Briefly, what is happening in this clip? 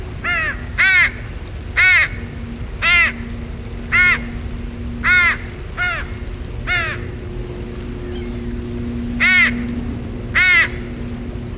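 Fledgling crow begging.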